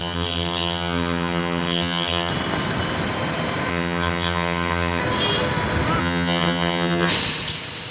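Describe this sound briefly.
Street traffic: vehicle engines and road noise.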